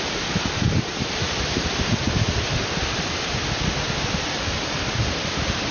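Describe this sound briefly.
Small waterfall of a mountain stream rushing over boulders: a steady wash of white-water noise.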